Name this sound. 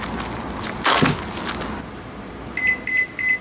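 appliance keypad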